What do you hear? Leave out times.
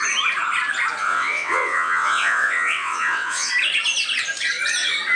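Several caged white-rumped shamas (Bornean murai batu) singing over one another in a dense, unbroken chorus of rapid, varied whistles and chattering phrases.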